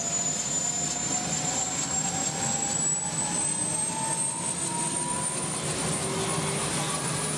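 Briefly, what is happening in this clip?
Kaman K-MAX (K-1200) helicopter's turbine engine and intermeshing rotors running up for lift-off.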